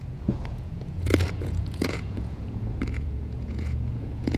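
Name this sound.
altar handling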